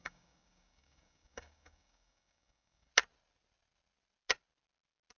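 Knitting needles clicking as stitches are worked: about five faint, sharp, separate clicks, a second or more apart, the loudest near the middle.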